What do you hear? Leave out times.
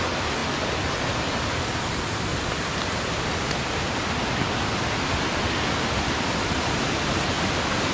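Waterfall cascading over rocks.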